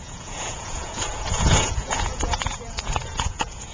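Handling rustle and rumble with scattered knocks and clicks as a bicycle is set off riding with a hand-held camera. There is a louder rustle about halfway and one sharp click near the end.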